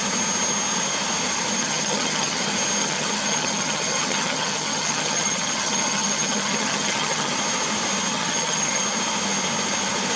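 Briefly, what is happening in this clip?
Airbus AS350B3 (H125) helicopter's Turbomeca Arriel turboshaft and main rotor running steadily with the aircraft sitting on the ground. A high turbine whine rides over the engine and rotor noise and does not change.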